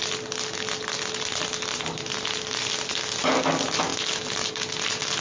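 Mustard seeds and dried red chillies sputtering in hot oil in a kadai during tempering, a rapid irregular crackle of small pops. A single louder knock comes a little past halfway.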